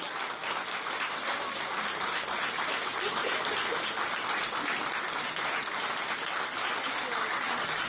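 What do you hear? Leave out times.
Audience applauding.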